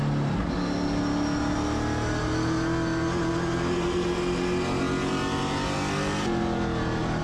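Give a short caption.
Race car engine running hard under race conditions. Its pitch climbs as the car accelerates and drops back as it slows, several times over, the rhythm of a car lapping an oval track.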